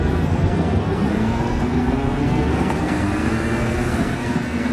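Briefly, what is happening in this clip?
Articulated electric tram pulling away and passing close by, its traction motors whining in several rising glides that step up one after another as it gathers speed, over city traffic noise.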